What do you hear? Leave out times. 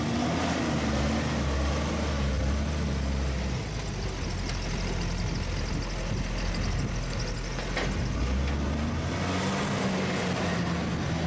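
JCB 414S wheel loader's diesel engine, revving up and easing off again and again as the loader drives up and back down the silage clamp, rolling the grass to compact it.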